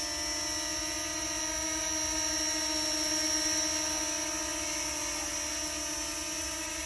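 Fimi X8 Mini quadcopter hovering low, its propellers and motors giving a steady whine made of several pitches at once.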